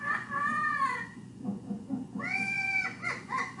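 A parrot laughing, played back through a TV speaker: about halfway through one long high call, then a quick run of short arched "ha" calls.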